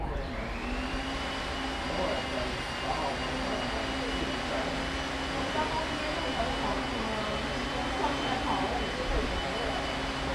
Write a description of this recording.
Station broadcast messages, Construction noise, Sony ECM-MS907, Sony Hi-MD MZ-RH1